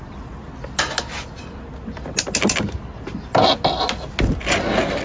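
Plastic control knobs on a Samsung electric fan's base being turned and clicked through their positions: a few sharp clicks, a quick cluster of clicks, one loud click, then a short scraping rasp.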